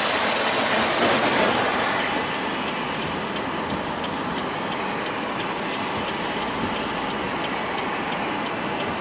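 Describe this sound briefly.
Steady rain-and-engine noise inside a stopped car's cabin on a flooded road.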